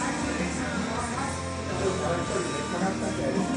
Frohnhausen, Essen, Deutschland - anyway
anyway, berliner str. 82, 45145 essen
17 May 2010, 23:18